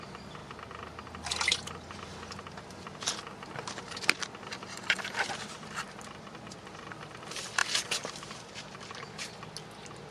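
Cooked corn kernels and their cooking water poured from a plastic container into a disposable bowl, splashing and pattering in irregular spurts.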